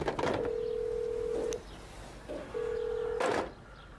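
A rotary telephone handset is handled with a loud clatter, then a steady low telephone line tone sounds for about a second. After a one-second gap the tone comes again and is cut off by a second loud clatter of the handset.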